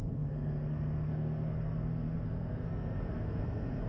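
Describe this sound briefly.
Abarth 124 Spider's turbocharged 1.4-litre four-cylinder heard from inside the cabin while driven hard on track.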